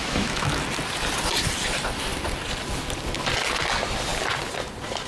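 Paper rustling and soft taps as pages of a notebook and loose sheets are handled, with a busier stretch of rustling about three seconds in.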